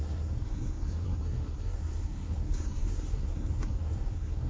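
Car engine idling, a steady low rumble heard from inside the cabin, with a couple of faint clicks about two and a half and three and a half seconds in.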